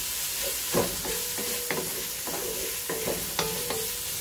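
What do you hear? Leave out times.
Bacon lardons, onions and butter sizzling steadily in a cast-iron Dutch oven.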